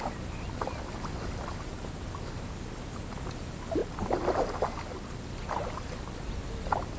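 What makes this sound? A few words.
water splashing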